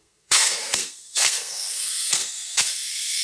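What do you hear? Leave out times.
Knobby mountain-bike tyre being worked onto its rim with small rustles and clicks.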